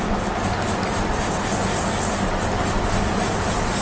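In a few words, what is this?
paintbrush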